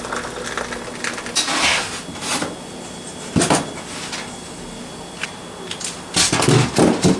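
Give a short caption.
A cotton tea towel rustles as it is tucked over a stainless steel bowl of bread dough to cover it for proofing.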